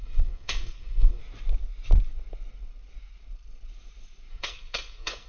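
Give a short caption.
Paintball markers firing: scattered sharp pops.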